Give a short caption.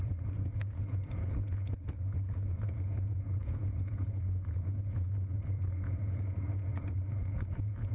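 Steady low rumble of a bicycle ride over wet city streets, picked up by a GoPro camera mounted on the seat post: road vibration and wind on the camera, with muffled city traffic and a few short knocks.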